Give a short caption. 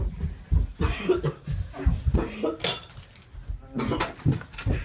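A group of people shuffling and stepping hurriedly while carrying someone.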